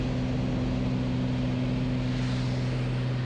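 Single-engine light aircraft's piston engine and propeller droning steadily in flight, heard from inside the cabin: a constant low hum over an even rush of air.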